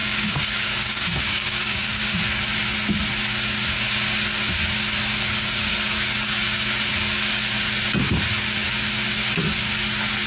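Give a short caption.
Sliced cabbage and onions frying in olive oil in a skillet, sizzling steadily, with occasional sharp clicks of tongs against the pan as the cabbage is tossed.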